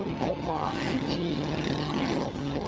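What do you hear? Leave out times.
Yamaha WR450F single-cylinder four-stroke engine revving up and down again and again, in quick bursts of throttle as the bike is flicked through tight turns.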